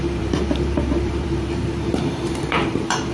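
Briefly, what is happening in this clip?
Metal spoon stirring dry flour in a stainless steel bowl, with scattered clinks and knocks against the bowl's side.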